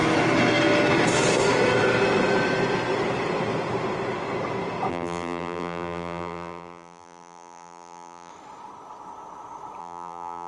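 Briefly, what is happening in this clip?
Electric multiple unit passing on an electrified line.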